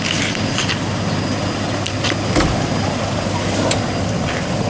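A minivan's engine idling steadily, with a few short knocks and clicks as people climb in through the open sliding door; the heaviest thump comes about two and a half seconds in.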